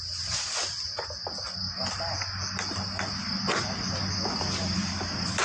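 Steady high-pitched insect chorus with scattered clicks and knocks from an oil palm harvesting sickle on its long pole working at a stuck fruit bunch in the palm crown. The loudest knock comes near the end.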